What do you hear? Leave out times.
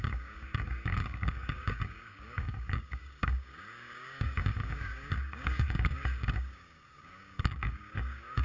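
Yamaha FX Nitro snowmobile's four-stroke triple engine under way through deep powder, its pitch rising and falling as the throttle is opened and eased off. It drops back to a quieter lull a few times, with wind buffeting the rider's helmet-mounted microphone.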